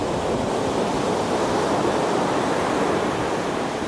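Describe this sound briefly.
Pacific Ocean surf breaking on a sandy beach.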